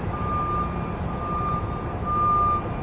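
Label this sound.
reversing alarm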